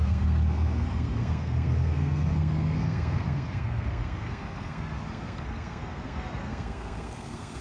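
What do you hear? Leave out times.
Road traffic.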